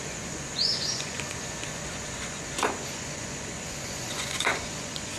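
Two sharp clicks about two seconds apart as a knife makes shear cuts trimming a wooden tenon. One short bird chirp sounds about half a second in, over a faint steady background.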